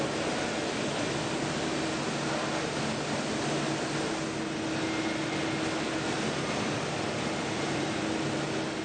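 Steady hum and hiss of food-processing plant machinery with a constant low drone, cutting off abruptly near the end.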